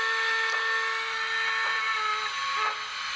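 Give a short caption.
The sound-equipped Sn3 K27 model locomotive's decoder playing a multi-chime steam whistle through its small onboard speaker.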